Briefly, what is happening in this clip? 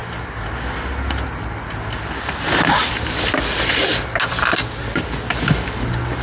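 Metal tools and parts clinking and knocking while a starter motor is worked loose and lifted out of a car's engine bay.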